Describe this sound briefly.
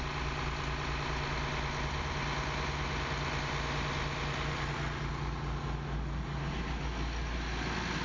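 Cummins QSC 600 marine diesel, a six-cylinder turbocharged engine, running at idle, loud and steady, heard up close through the open engine hatch.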